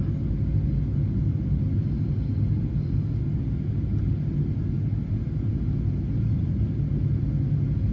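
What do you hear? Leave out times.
Steady low rumble of a jet airliner's engines and rushing air, heard inside the passenger cabin during a low approach, with a faint steady whine above it.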